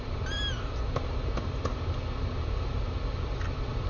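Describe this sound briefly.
Mother cat purring steadily while her newborn kittens nurse.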